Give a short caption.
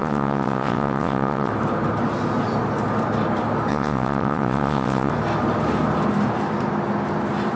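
Route bus's engine and tyre noise heard inside the cabin while the bus drives along at steady speed: a steady hum with road rumble underneath.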